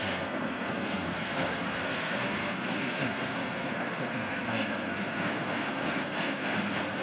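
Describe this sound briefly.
Gas torch flame burning with a steady, even rushing noise as it fires a mint green opaque enamel coat on a metal disc from beneath a trivet.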